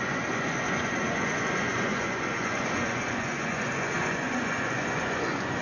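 O gauge model diesel railcar running steadily along the track, its motor and wheels on the rails giving an even running sound.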